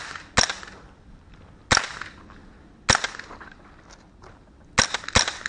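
Six sharp shots from an AR-style carbine running a CMMG .22LR conversion, each with a short echo tail: a pair about half a second apart, then two single shots over a second apart, then a quick pair near the end.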